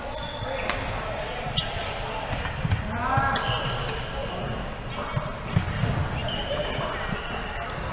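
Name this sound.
badminton racket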